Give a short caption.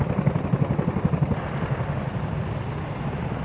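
Military helicopter rotors and turbines. An NH90 hovering low makes a loud, fast rotor beat.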